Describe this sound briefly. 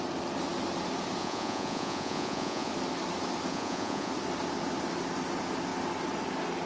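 Industrial ultrasonic humidifier running steadily, its blower pushing mist out through the duct: an even rush of air with a constant hum under it.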